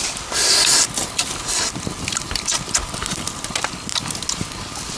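Wood campfire crackling, with irregular sharp pops and a brief hiss about a second in.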